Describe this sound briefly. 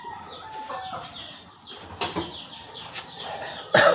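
Chickens clucking, with a steady run of short, falling high chirps throughout.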